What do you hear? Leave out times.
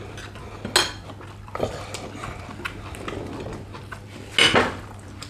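Metal spoons and forks clinking and scraping on ceramic plates of rice and fish, with soft chewing between. The clinks come sparsely, a handful of sharp ones.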